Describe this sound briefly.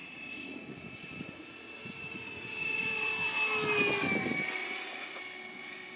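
Electric ducted-fan whine of a Starmax Alpha Jet 90 mm model jet flying past.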